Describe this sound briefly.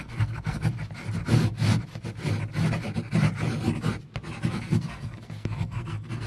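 Graphite pencil scratching and rubbing across textured drawing paper in uneven back-and-forth shading strokes.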